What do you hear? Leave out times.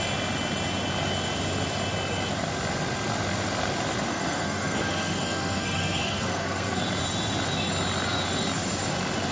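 Helicopter running on the ground with its rotor turning: a loud, steady rush of rotor and engine noise with a thin high whine over it.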